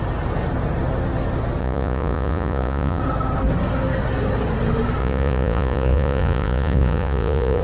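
Norfolk Southern freight train of coal cars rolling past at close range: a steady low rumble with faint wavering squeals. Three short low thumps come in the second half.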